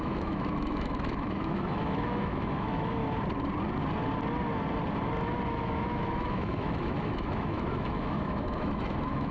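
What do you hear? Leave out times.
Sprintcar's V8 engine heard onboard at racing speed, loud and constant.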